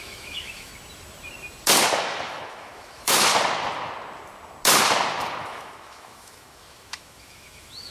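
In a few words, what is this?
shotgun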